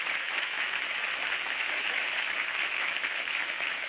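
Studio audience applauding steadily, on an old 1938 radio broadcast recording with a narrow, muffled sound.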